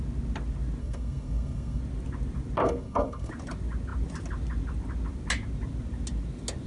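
Northern flicker striking its beak against window glass: scattered sharp taps, two louder ringing knocks about two and a half seconds in, then a quick run of faint ticks and a few more single taps. The bird is taken to be challenging its own reflection.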